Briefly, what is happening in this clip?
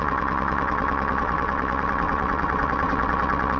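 Engine of a small Titan yard tractor running steadily at idle, with a strong steady whine and a fast even flutter over the engine note.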